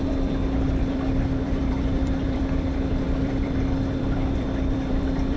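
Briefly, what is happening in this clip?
A steady low electrical-sounding hum with an even hiss under it, and a couple of faint clicks.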